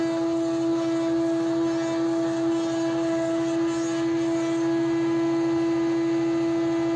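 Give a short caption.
Wood-Mizer WM4500 industrial band sawmill running: a steady hum at one unchanging pitch.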